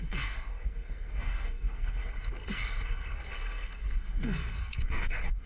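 Water splashing and sloshing against the hull of a capsized Laser dinghy, over a steady low wind rumble on the microphone. A few sharp knocks come about four and a half seconds in, the loudest sounds here.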